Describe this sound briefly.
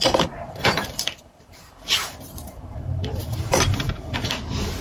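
Plastic vacuum cleaner housing parts being handled and set down: scattered light clicks and knocks of hard plastic.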